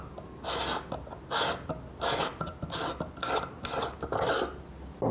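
Hand peg reamer scraping wood as it is turned in a violin's peg hole, widening the hole so the Wittner Finetune peg can go deeper: about seven faint scraping strokes, roughly one every half second. A brief, dull, louder sound comes near the end.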